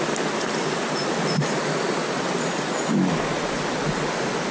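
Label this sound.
stream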